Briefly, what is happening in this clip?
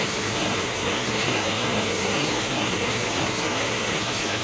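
Water pouring over a dam spillway in a broad cascade, a steady, loud rush with no let-up.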